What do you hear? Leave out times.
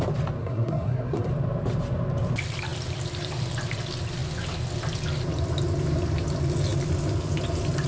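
Running water, a steady rush that drops out abruptly several times, over a steady low hum.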